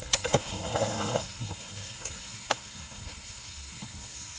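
Soft rustling and a few sharp clicks from kittens moving about and being handled close to the microphone.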